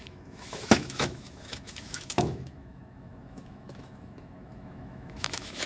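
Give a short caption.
Hands handling the plastic spiral-motor assembly and wiring inside a snack vending machine.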